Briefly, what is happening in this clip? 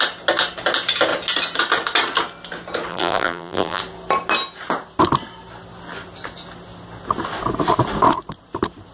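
Ratchet wrench clicking in quick runs as the motorcycle's 14 mm exhaust mounting bolts are undone, with scattered clinks of the tool against metal.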